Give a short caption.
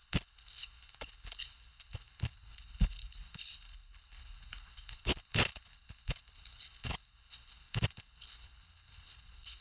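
Small knife cutting into banana peel: faint, short, crisp snicks and scrapes at irregular intervals.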